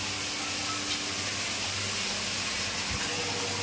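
Water running from a kitchen water-purifier tap into a plastic bowl: a steady hiss.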